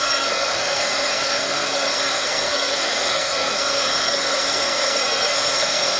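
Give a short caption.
Handheld embossing heat gun blowing steadily, melting clear embossing powder on a paper starfish to give it a glossy, wet look.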